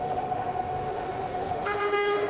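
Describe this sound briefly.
A five-car BART train pulling into an underground station and braking to a stop: rumbling and wheel noise grow louder, and a steady whine slowly falls in pitch as the train slows.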